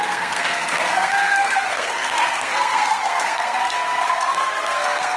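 Audience applauding steadily, with a few long rising-and-falling cheers over the clapping.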